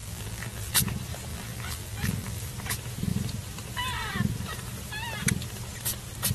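Ragdoll cat purring steadily, the low rumble swelling about once a second with each breath. Two faint, short high squeaks come about two-thirds of the way through.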